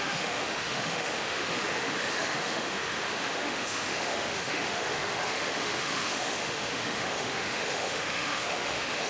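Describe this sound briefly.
Florida East Coast Railway freight train of autorack and double-stack container cars rolling past at close range: a steady, loud rattle and rumble of steel wheels on rail, with a faint wavering wheel squeal.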